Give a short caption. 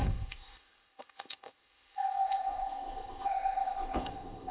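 Clicks, knocks and two heavy thumps.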